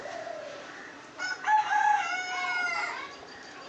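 A rooster crowing once, a single drawn-out call of nearly two seconds that starts about one and a half seconds in.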